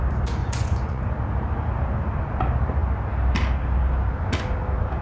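A few light, sharp clicks and taps from a toy car and plywood track pieces being handled and set down, over a steady low background rumble.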